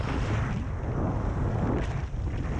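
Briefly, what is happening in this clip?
Heavy wind buffeting on the microphone of a skier's camera during a fast descent, a constant low rumble.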